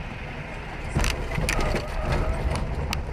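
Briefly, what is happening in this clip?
Car's engine and road noise.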